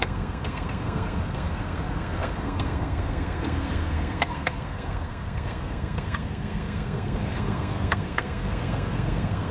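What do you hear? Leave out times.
Steady street-traffic rumble, with scattered sharp metallic clicks from a metal utensil striking a wok as corn kernels are stir-fried.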